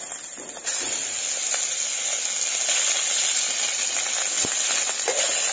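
Pieces of pork fat frying in a dry wok, rendering out their own oil: a steady sizzle with scattered pops and crackles. The sizzle starts abruptly about half a second in.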